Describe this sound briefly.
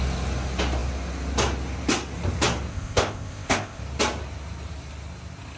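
A low, steady machinery hum.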